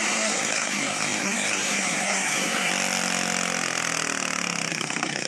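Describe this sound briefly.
Super stock garden tractor engine running hard under load while dragging a pulling sled.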